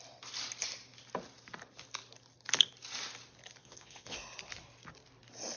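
Craft materials being handled: scattered crinkling and rustling of paper and tape with light clicks and knocks, the sharpest about three seconds in.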